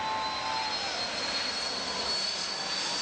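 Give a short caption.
A Boeing 747's four jet engines passing low overhead on final approach.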